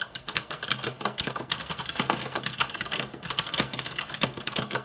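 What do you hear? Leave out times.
Steady touch-typing on a Das Keyboard Professional S Silent mechanical keyboard with Cherry MX Brown switches, at a relaxed pace of about 60 words a minute: a dense run of key clacks with a few brief pauses.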